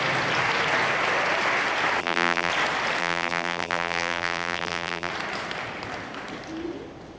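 Audience clapping, a dense patter that fades away over the last couple of seconds.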